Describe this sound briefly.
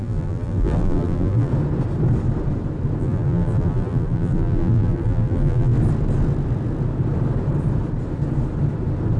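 Car driving on a highway, heard from inside the cabin: a steady low rumble of engine and tyres.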